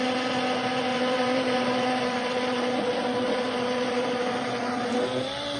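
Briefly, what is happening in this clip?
Hand-held immersion blender switched on and running steadily as it purées a pot of chunky mushroom soup, its motor whine over the churning liquid.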